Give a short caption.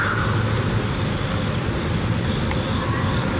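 Steady chorus of insects, crickets, a continuous high-pitched ringing that stays level throughout.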